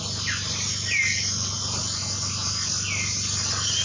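Steady high-pitched drone of insects, with short falling chirps every second or two.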